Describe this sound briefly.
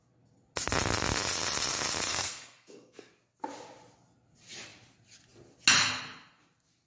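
MIG welder tacking heavy-wall steel pipe to a steel plate.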